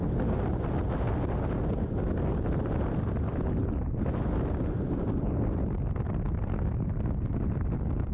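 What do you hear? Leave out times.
Steady, loud wind rush of skydiving freefall buffeting the camera's microphone.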